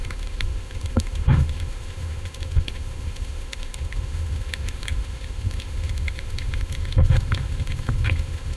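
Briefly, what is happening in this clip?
Underwater sound picked up by a snorkeler's camera: a low, muffled rumble of moving water with scattered clicks and a few sharper knocks, and a short hiss late on.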